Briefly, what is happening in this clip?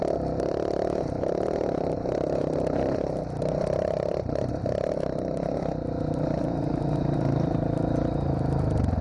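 Two off-road motorcycles running at riding speed, the nearer being the camera rider's own dirt bike and the other a Pro Tork TR100F mini bike, with rattling from the rough dirt track.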